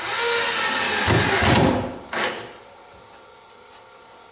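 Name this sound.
cordless drill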